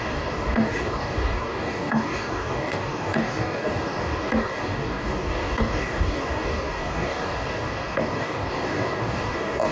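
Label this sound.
knocking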